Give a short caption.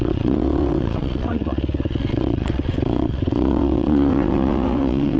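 GasGas EC350F's 350 cc single-cylinder four-stroke engine running under load as the dirt bike is ridden, its pitch rising and falling with the throttle throughout.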